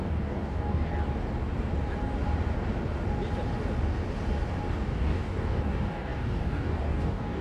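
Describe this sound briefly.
Steady low rumble of marine engines carried across the harbour water, with a faint whine that comes and goes.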